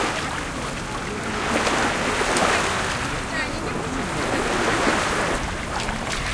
Baltic Sea Sound May 2022
Walking on the beach between Gdynia and Sopot. Baltic Sea May 2022. Sounds from the beach. Voices of children laughing. A group of youngsters throws a friend in his clothes into the sea. The sound of waves. Hustle and bustle of children and people.